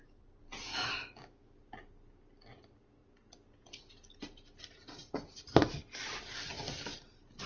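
Cardboard scraping and rubbing against cardboard as a large box is slid and lifted out of a shipping carton, with scattered knocks and one sharper bump late on.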